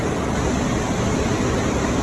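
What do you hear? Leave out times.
A string of short cuts of vehicle and machinery noise, the sound changing abruptly several times.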